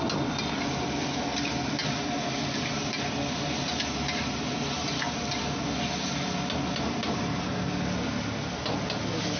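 Momos in spicy gravy sizzling in a wok over a gas flame, with a metal ladle scraping and clicking against the wok as they are stirred and tossed, over a steady low hum.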